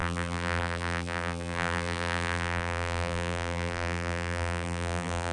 Sound effects > Vehicles
Car passing by in highway